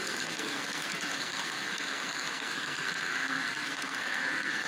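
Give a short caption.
Model trains running on a layout track: small wheel clicks over the rail joints as coaches pass.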